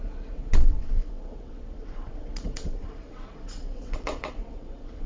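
One dull thump from a refrigerator door about half a second in, followed by several light clicks and taps.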